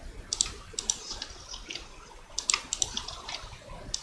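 Computer keyboard keys and mouse buttons clicking in small clusters of a few clicks each, about five groups over four seconds, as Ctrl+R is pressed repeatedly and clicks confirm each cut.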